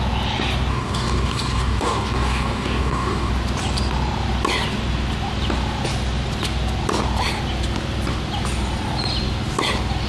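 Tennis balls struck by a racket in a baseline rally: four sharp hits about two and a half seconds apart, with fainter ticks between them.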